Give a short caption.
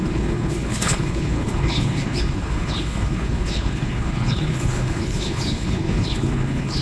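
Outdoor ambience: small birds chirping in short, high, repeated notes over a steady low rumble of distant traffic.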